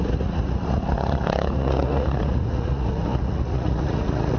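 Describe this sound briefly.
Dirt bike engine revving up and down as it is ridden, its pitch rising and falling again and again with throttle and gear changes, over a steady low rumble.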